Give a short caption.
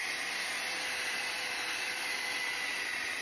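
Corded electric drill running steadily with a polishing pad, buffing an iron surface: a constant motor whine over a rough rubbing hiss.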